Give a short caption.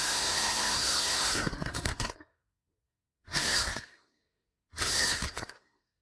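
FPV quadcopter's motors and propellers running with a steady high whine.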